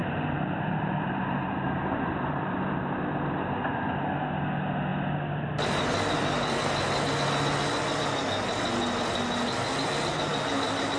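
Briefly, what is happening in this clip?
Diesel engines of heavy wheel loaders running steadily under load while pushing a large stone block.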